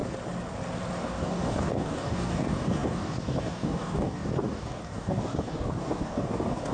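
Small hovercraft's engine and ducted thrust fan running steadily as the craft skims across choppy water, heard from shore, with wind gusting on the microphone.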